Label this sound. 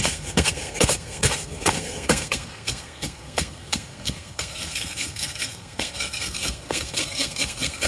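digging tool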